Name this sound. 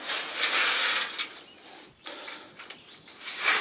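rustling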